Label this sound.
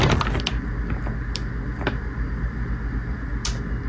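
newspaper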